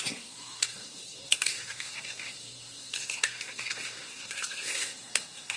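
A metal spoon clinking and scraping against a white ceramic bowl in several short clusters of quick taps.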